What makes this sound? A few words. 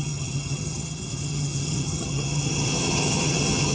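ultrasonic cleaner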